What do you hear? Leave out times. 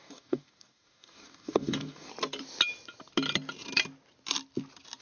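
Steel hook and grab of a LogOX forestry multi-tool clinking and knocking against spruce logs as it is set, released and used to shift a log end. The result is an irregular run of clicks and wooden knocks, two of them with a short metallic ring.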